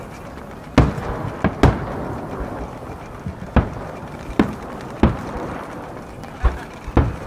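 Aerial firework shells bursting overhead: about nine sharp booms at uneven intervals, some in quick pairs, each with a short echoing tail.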